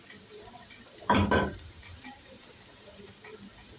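Chopped onion, cabbage, chicken and green capsicum frying with a steady sizzle while a spatula stirs them in the pan. Two sharp scrapes or knocks of the spatula against the pan come close together about one and a half seconds in.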